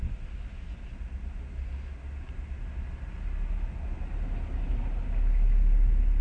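Low, steady vehicle rumble heard from inside a car's cabin, swelling louder about five seconds in as another car passes close alongside.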